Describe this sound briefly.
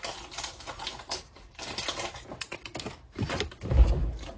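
Pokémon trading-card booster packs being torn open and their foil wrappers crinkled, with the cards handled and shuffled together: irregular light clicks and rustles.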